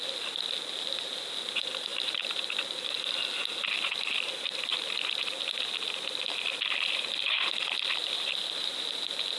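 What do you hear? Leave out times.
Underwater ambience heard through a camera's waterproof housing.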